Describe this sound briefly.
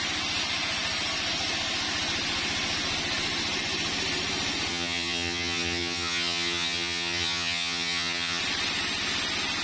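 A sawmill band saw runs steadily at a constant pitch while its very sharp blade rips a sengon log lengthwise.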